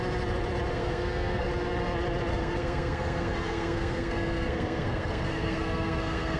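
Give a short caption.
KTM SX 125 two-stroke motocross bike engine running on the road at a steady cruise.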